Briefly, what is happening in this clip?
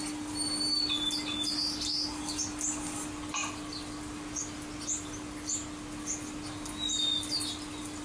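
Small songbirds chirping and twittering from a bird video on a laptop's speakers: many short, high chirps.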